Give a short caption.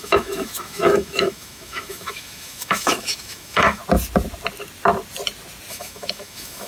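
Wooden knitting needles tapping and rubbing together as yarn is wrapped and drawn through while stitches are worked. It comes as irregular short clicks and scrapes.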